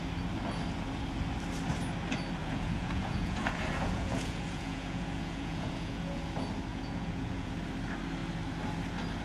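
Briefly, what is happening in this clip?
Volvo crawler excavator's diesel engine running steadily under work while it tears down trees. Its travel alarm beeps in three short runs, and there are occasional sharp cracks and knocks.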